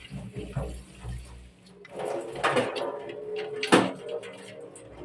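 Plastic water-purifier filter housing knocking and clattering as it is handled and rinsed in a stainless steel sink, with tap water splashing over it; the loudest knock comes about four seconds in.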